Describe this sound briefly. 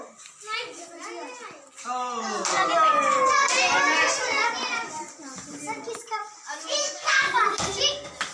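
Many children's voices shouting and chattering over one another while they play a group ball game.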